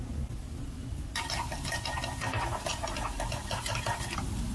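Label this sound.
spoon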